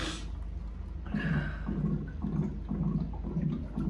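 Hot water running from a Clover water cooler's hot tap into a paper cup of instant coffee powder, filling it. Low, even pulses about three times a second run through the pouring.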